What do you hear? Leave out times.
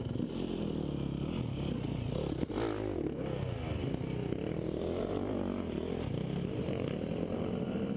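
Dirt bike engine running under load, its pitch rising and falling with the throttle and gear changes.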